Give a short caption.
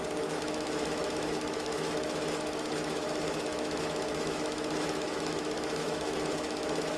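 Home-movie film projector running: a steady mechanical whir and clatter with a constant hum that does not change.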